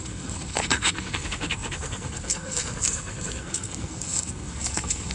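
A dog panting close to the microphone, in quick, uneven runs of breaths.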